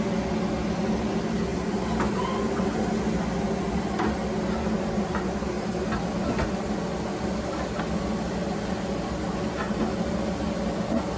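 Steady appliance fan hum, with light clicks as the glass bowl and lid of a countertop halogen convection oven are handled, and two sharper knocks near the end as the lid is set back on the bowl.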